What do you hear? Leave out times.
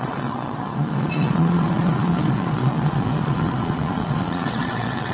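Metal lathe running with a motorcycle wheel spinning in its chuck while the tool turns the inside of the rear brake-drum hub, machining it to take a new sleeve.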